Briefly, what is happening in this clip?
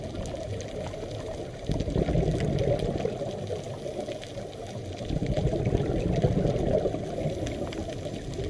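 Scuba divers' exhaled bubbles gurgling up from their regulators, heard underwater, muffled and low.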